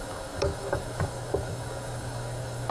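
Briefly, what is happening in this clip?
Irregular light clicks and knocks of handling inside a wooden record player cabinet, as a screw dropped into the amplifier is sought out. They come over a steady low hum.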